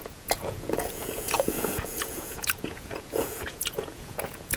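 Chewing a crispy, crumb-coated fried mashed-potato cake close to the microphone: irregular crunches and crackles.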